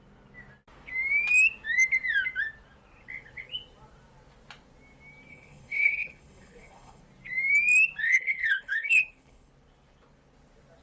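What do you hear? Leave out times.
Female white-rumped shama calling.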